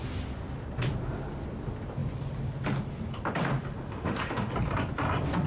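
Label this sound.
knocks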